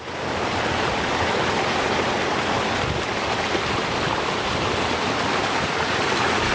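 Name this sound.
river rapids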